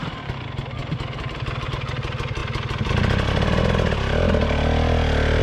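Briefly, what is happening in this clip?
Husqvarna dirt bike engine revving hard in bursts as it claws up a rocky trail climb.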